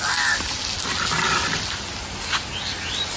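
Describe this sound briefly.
Garden hose spraying water onto bare dirt, a steady hiss, with birds calling a few short times in the background.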